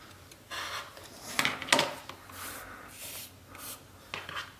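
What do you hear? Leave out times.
Rotary cutter slicing the edges of a pieced quilt unit along a Tucker Trimmer ruler on a cutting mat, trimming it to size. The cuts come as several short strokes.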